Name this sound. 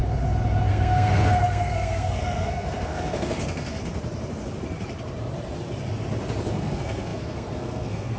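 freight train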